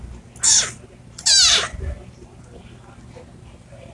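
Kitten mewing twice, short high-pitched calls about a second apart, the second longer and falling in pitch.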